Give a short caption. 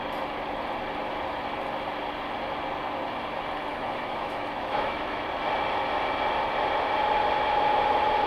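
Milling machine with an angle head spinning up.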